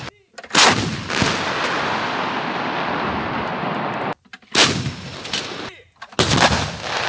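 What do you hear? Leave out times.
Towed artillery guns firing: four heavy shots.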